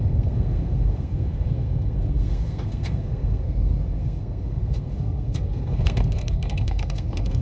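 Vehicle driving on a gravel road, heard from inside the cab: a steady low rumble of tyres and engine. From about five and a half seconds in, a fast rattling of rapid clicks joins it.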